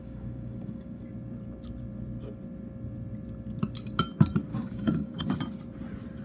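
A handful of light clinks and taps of wooden chopsticks and utensils against a dish, bunched together about three and a half to five and a half seconds in after a quiet stretch, with one last small tap near the end.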